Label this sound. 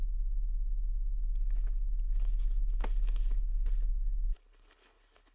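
hum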